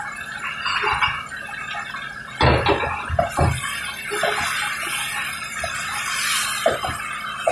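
Pork, onions, tomatoes and bagoong simmering and sizzling in a nonstick pan with a steady hiss. A little over two seconds in, a serving spoon knocks against the pan, then stirs and scrapes through the mixture with several light clicks.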